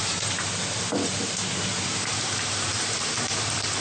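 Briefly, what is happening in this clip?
Chicken and paneer kebab skewers frying over low heat in a pan of groundnut oil: a steady sizzle with scattered sharp pops and crackles.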